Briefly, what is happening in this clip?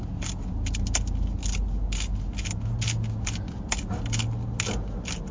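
Salt and pepper grinder being twisted to season a baked potato: a quick, uneven run of crunching clicks.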